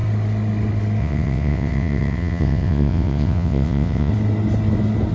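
A drift boat's outboard motor running at a steady cruising speed, a constant low hum, with water rushing past the hull and wake.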